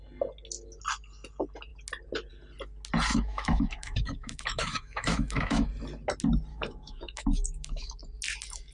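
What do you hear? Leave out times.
Mouth sounds of eating by hand.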